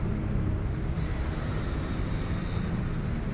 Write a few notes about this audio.
At the intersection, Traffic Sound, Binaural recordings, Zoom H4n+ Soundman OKM II